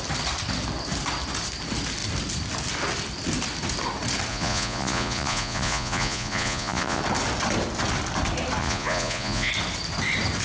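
Steady, rhythmic hoofbeats of a ridden Half-Arabian Warmblood gelding moving along the rail on soft sand arena footing.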